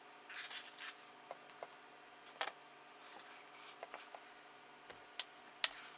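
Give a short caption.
Small drone-frame parts being handled and fitted together: scattered sharp clicks and taps of standoffs and 3D-printed plastic camera-mount pieces.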